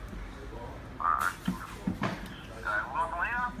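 A man's voice coming through a mobile phone's loudspeaker, thin and tinny, starting about a second in, over a low room murmur; near the end a man nearby answers "oui" in a fuller, louder voice.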